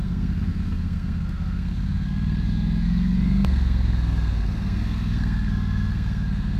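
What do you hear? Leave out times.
Quad bike (ATV) engine running under load, its pitch rising and falling with the throttle.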